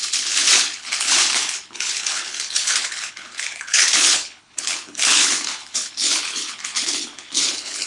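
Gift wrapping paper being torn and crumpled by hand as a present is unwrapped: a run of irregular rips and rustles.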